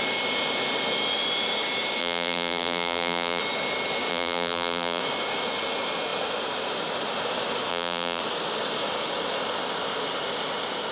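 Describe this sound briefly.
Dassault Mirage jet's SNECMA Atar turbojet running at ground idle while taxiing.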